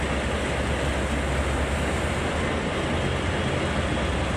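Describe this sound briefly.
DE10 diesel-hydraulic locomotive's V12 engine idling close by, a loud steady rumble, with a diesel railcar running out on the next track.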